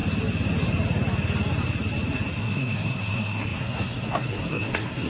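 Steady high-pitched drone of insects, held at several pitches at once, over a low rumble, with a few faint clicks in the second half.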